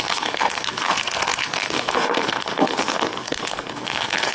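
Foil wrapper of a Vinylmation blind-box figure crinkling in a continuous stream of sharp crackles as it is handled and unwrapped by hand.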